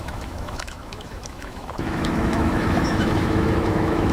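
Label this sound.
diesel locomotive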